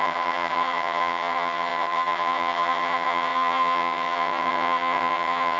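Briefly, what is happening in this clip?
Milling machine running with a Woodruff keyseat cutter being fed down into a shaft, cutting a keyseat. It gives a steady whine with a constant high tone.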